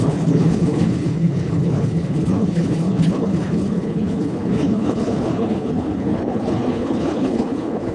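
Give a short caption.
Keikyu Line electric train passing at close range over the level crossing: a steady rolling rumble of wheels on rail, with scattered sharp clacks as the wheels cross rail joints and the crossing.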